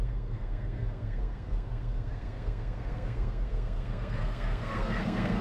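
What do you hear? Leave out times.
Steady low rumble of wind and road noise on a moving bike-mounted camera.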